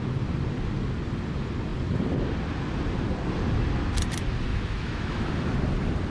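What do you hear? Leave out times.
Wind buffeting the microphone over the low rumble of heavy storm surf, with swells of louder noise as gusts or waves come through.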